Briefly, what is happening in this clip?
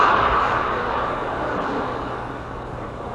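Echoing ambience of a roller hockey game in a large rink.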